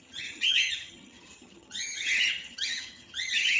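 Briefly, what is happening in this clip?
Cockatiels calling.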